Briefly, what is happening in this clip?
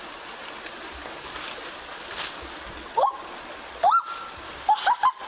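Rustling and crackling of someone moving through dry leaf litter and brush, over a steady high-pitched drone.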